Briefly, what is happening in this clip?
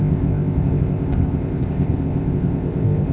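Airbus A330-300 cabin noise during taxi, heard from a window seat beside the wing-mounted turbofan engine: a steady low rumble with a constant hum.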